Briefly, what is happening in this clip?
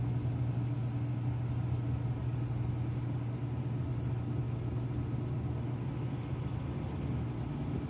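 Top-load washing machine spinning a load of towels in its drum: a steady low motor hum with a few steady tones above it, unchanging throughout.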